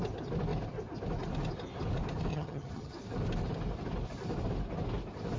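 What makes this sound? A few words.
diesel engine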